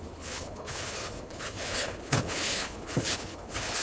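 Paintbrush scrubbing paint onto rough, weathered wooden wall boards: a run of irregular scratchy brush strokes, with two short knocks of the brush against the wood in the middle.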